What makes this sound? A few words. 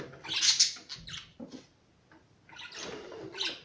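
budgerigar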